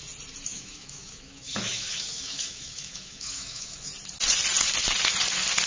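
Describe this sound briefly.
Besan-stuffed green chillies frying in hot oil in a pan, the oil sizzling.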